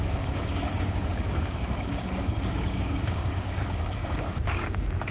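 Meltwater flowing over rocks in a shallow, partly frozen mountain stream: a steady rushing. A few footsteps on a dirt path come in near the end.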